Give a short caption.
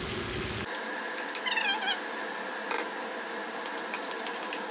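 Meat with ginger and garlic sizzling as it is sautéed in a frying pan and stirred with a wooden spoon, with a few sharp knocks of the spoon against the pan.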